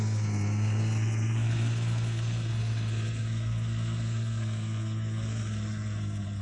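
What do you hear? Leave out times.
Bulldozer diesel engine running steadily under work.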